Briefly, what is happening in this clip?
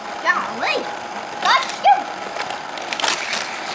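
Young children's excited voices, high-pitched squeals and exclamations in two bursts.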